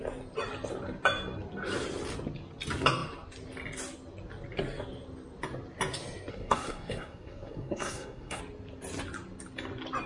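Dishes and cutlery clinking during a meal: many sharp, irregular clicks and knocks.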